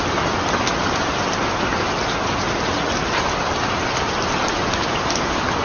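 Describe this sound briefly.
Steady rain falling: an even hiss with sharp ticks of single drops now and then.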